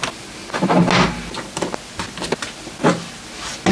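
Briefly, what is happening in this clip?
Screwdriver working the small screws out of a metal oscillator case, with scattered sharp clicks and knocks of metal handling.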